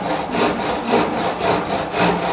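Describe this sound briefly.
Japanese handsaw cutting through a redwood timber.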